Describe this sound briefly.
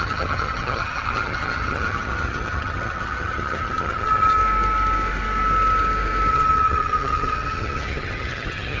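Märklin H0 model trains running on the layout: a steady whirr of small motors and wheels on track.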